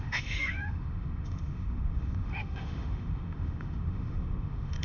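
Cat meowing: a loud, drawn-out call falling in pitch about half a second in, and a shorter call midway. Under both runs a steady low rumble of wind on the microphone.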